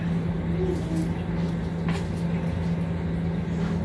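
A steady low hum, with a few faint knife taps on a plastic cutting board as iceberg lettuce is sliced.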